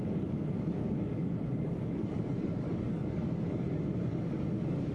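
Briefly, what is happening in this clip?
Steady jet airliner cabin noise, the engines and the rushing air heard from a window seat inside the cabin.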